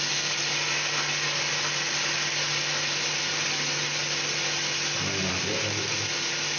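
Steady hiss with a low hum under it as chicken satay skewers cook on a round grill pan over a lit gas burner. A faint voice is heard briefly about four and a half seconds in.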